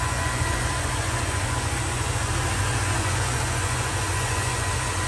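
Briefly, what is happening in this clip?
1957 Chevrolet 3100 4x4 pickup's engine idling steadily, with a steady high whine running alongside the low hum.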